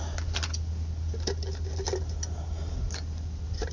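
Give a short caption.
Scattered light clicks and clinks of small metal parts as a hand rummages in a tin can of brake hardware, over a steady low hum.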